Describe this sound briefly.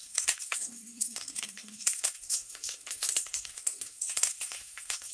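Onions, garlic, green chillies and freshly added curry leaves sizzling in hot oil in a frying pan, with a dense, continuous crackle of quick pops.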